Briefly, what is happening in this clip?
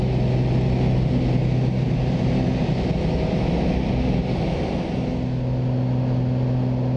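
Steady drone of a small high-wing plane's engine and propeller, heard inside the cabin in flight.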